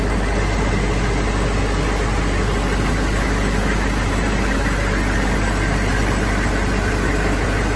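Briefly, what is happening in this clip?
Humvee M1167's diesel V8 idling steadily, heard from inside the vehicle's cabin as a constant low hum.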